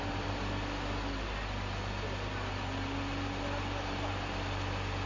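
Tour bus engine running with a steady low drone, heard from inside the passenger cabin.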